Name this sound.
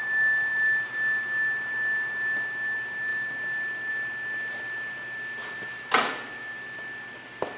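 bell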